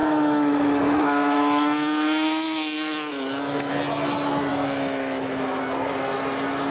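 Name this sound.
motorcycle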